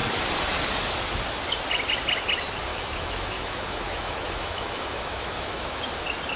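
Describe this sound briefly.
Steady outdoor background noise in a forest, like wind or distant surf.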